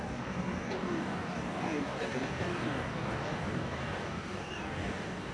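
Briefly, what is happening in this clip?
Busy street ambience: a steady low mechanical hum of traffic and engines under indistinct chatter of passers-by.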